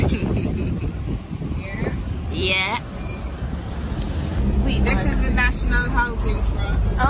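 Road and engine rumble of a moving car heard from inside the cabin, louder from about four and a half seconds in, with brief voices over it.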